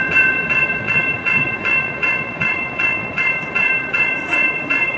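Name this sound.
freight train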